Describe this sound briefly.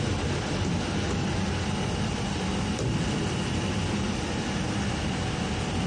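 Industrial microwave dryer running: a steady drone from its cooling fans with a faint steady whine.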